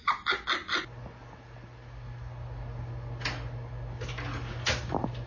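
A cat chattering at birds: four quick high chirps in the first second. After that comes a steady low hum.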